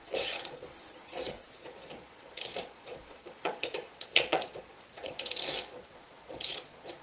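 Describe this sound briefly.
Hand ratchet clicking in short irregular runs as the tie rod end nut is run down on a Corvette C6 rear knuckle.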